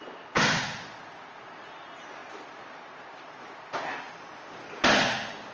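Bare-foot Muay Thai kicks, teeps and right roundhouse kicks, smacking into a body pad held by a partner. There is a loud slap about half a second in, then a lighter hit and another loud slap close together near the end, each with a short echo.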